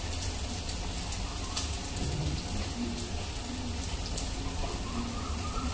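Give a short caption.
Gram-flour-battered bread pieces deep-frying in hot oil on a low flame: a soft, steady sizzle with fine crackles.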